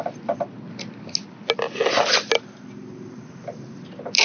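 Handling noise from a spinning rod and reel: scattered clicks and knocks, a short rushing noise about two seconds in, and a sharp click near the end.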